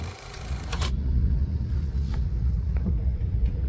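A car's low, steady road and engine rumble heard from inside the cabin, after about a second of crackly noise at the start.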